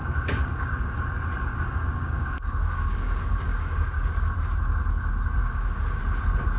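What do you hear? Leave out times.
Steady low drone of a large ferry's engines heard from inside a passenger cabin, with a steady higher hum over it and a few faint clicks.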